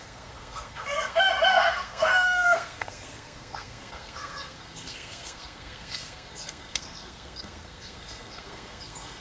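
A rooster crowing once, a call of about a second and a half beginning a second in. Faint short high bird chirps follow.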